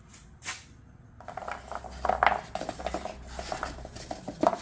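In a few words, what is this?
corks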